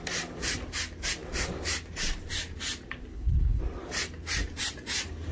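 Hand spray bottle misting carpet deodorizer in quick squirts, about three to four short hisses a second, with a brief pause and a low thump a little past the middle.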